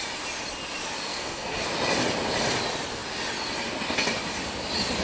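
Kalka Shatabdi Express coaches running past at speed on the adjacent track: a steady rush and rumble of wheels on rail with some clickety-clack, swelling about two seconds in and again near the end.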